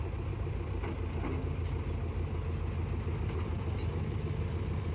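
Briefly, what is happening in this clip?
Diesel engines of heavy trucks and an excavator running steadily with a low, even rumble.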